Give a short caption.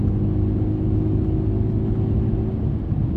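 Mercedes C220 four-cylinder diesel heard from inside the cabin while accelerating, its note stepping up and down a few times as it pulls through the gears, over steady tyre and road noise.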